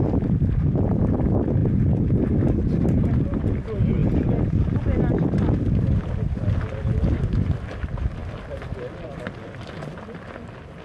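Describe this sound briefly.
Footsteps of a group walking on a gravel road, with indistinct voices among the walkers.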